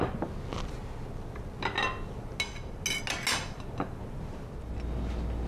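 A few light clinks and taps of ceramic dishware: a small china bowl knocking against a plate as molded rice is turned out, then more clicks as fried Spam slices are laid on the plate.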